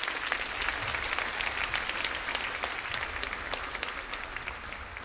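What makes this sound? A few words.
applause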